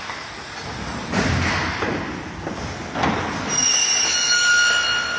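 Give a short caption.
Workshop noise as a window frame is assembled by hand: scraping and handling noise.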